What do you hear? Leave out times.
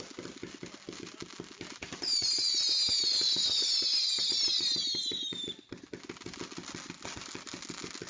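A 500-shot firework repeater firing a rapid, continuous stream of small pops.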